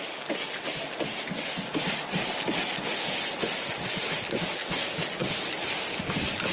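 Paintbrush strokes scraping along wooden siding boards as wood stain is brushed on, with irregular light knocks of the brush against the boards, about one or two a second.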